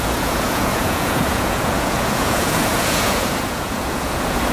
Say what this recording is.
Soundscapes > Nature
Heavy seawaves - Side - 14 06 2015 - 21h21
Lightly edited. Enjoy! And a happy new year.
Field-Recording, Sea, Side